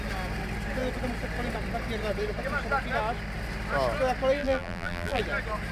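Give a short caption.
Volvo BV 202 tracked vehicle's four-cylinder petrol engine running steadily at a low, even hum.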